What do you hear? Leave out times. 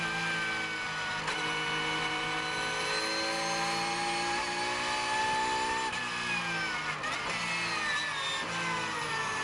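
Porsche 991 GT3 Cup race car's flat-six engine heard from inside the cockpit, running hard: its note climbs and drops with gear changes.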